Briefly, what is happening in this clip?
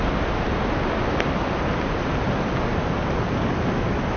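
Wind buffeting the microphone outdoors: a steady, deep rushing noise that does not let up, with a couple of faint ticks.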